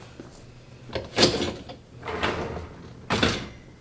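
Wire dishwasher rack sliding out along its rails on its rollers, heard as three short, faint sliding sounds about a second apart.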